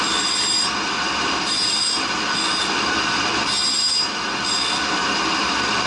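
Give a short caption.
Tool and cutter grinder's wheel running and grinding against a dressing tool held in the workhead chuck as it is fed in by handwheel, dressing the wheel. A steady scraping grind with repeated higher-pitched surges.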